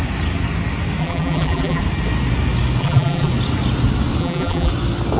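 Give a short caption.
Wind rumbling on the microphone on a gusty day, with a few faint crackles.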